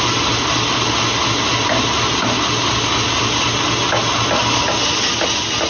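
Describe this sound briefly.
Band sawmill blade cutting lengthwise through a huge trembesi (rain tree) log: a steady hissing rasp with scattered clicks and knocks.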